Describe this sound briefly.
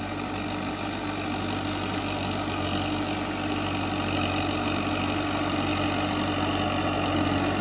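Diesel tractor engine running steadily.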